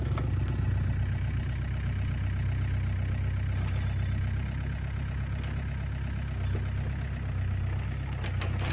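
Hitachi mini excavator's diesel engine running steadily under hydraulic work as the arm and bucket move soil. A few sharp knocks come near the end.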